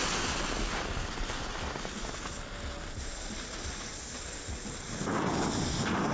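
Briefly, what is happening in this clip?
Two small Nico Irrlichter ground fountains hissing as they burn and spray sparks.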